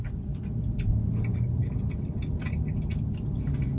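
A person chewing a bite of soft frosted cookie with the mouth closed, making scattered small mouth clicks over a low steady hum.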